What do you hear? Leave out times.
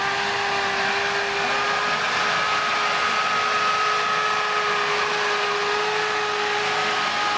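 Star military truck driving past on a sandy track, its engine running under load with a steady high whine over the rumble.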